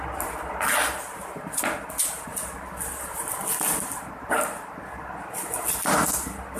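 Kitchen knife chopping vegetables on a wooden cutting board: about eight sharp, irregular knocks, the loudest about six seconds in.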